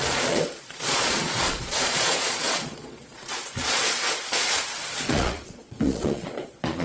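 Thin black plastic poly bag crinkling and rustling in irregular bursts as it is handled and unwrapped. A couple of dull thumps come a little past the middle.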